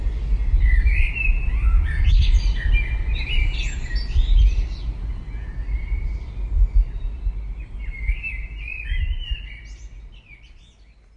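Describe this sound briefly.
Small songbirds twittering rapidly, many short high chirps over a low rumble of outdoor background noise.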